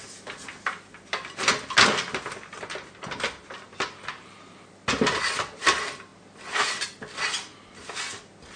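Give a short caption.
Hard plastic clicking and knocking as the halves of a Bosch Vario Perfect Serie 8 washing-machine door frame, with its glass porthole, are handled and pressed together so the lugs snap into place. The clatter is irregular.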